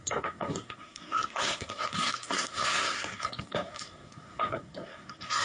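Hand scooping oily green chilli pickle from a bowl and packing it into a glass jar: faint soft scrapes and squelches, with a scatter of small clicks and clinks against the glass.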